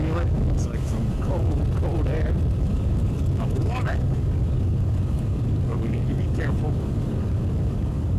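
Kawasaki Z900RS Cafe's inline-four engine running at a steady cruise, with wind rushing over the helmet-mounted microphone as a low, even rumble.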